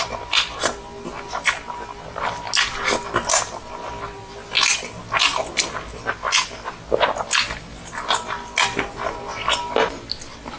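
Close-up chewing and mouth sounds of a person eating chicken curry and rice by hand: a run of short, irregular clicks and smacks as he bites and chews.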